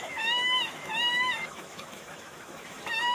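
Chinese giant salamander calling: three short, pitched cries about two-thirds of a second apart, then another run of cries starting near the end, over a steady hiss of water.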